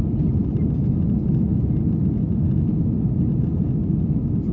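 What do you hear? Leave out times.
Steady low rumble of an Airbus airliner's jet engines and rushing air, heard inside the passenger cabin during the climb after takeoff.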